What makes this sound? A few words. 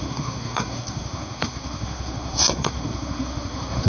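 clicks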